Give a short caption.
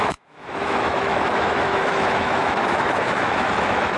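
Steady jet roar of a United CRJ regional jet's two rear-mounted turbofans taking off, heard from across the airfield as an even rushing noise.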